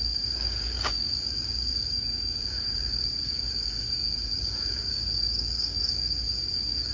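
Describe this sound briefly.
Night insects, likely crickets, calling in a steady, unbroken high-pitched drone.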